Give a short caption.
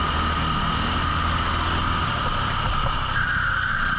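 A 14 hp rental kart engine running steadily at racing speed, heard from on board.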